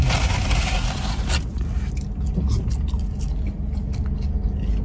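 Low steady rumble inside a car, with a scraping rustle over the first second and a half and a few faint clicks after it.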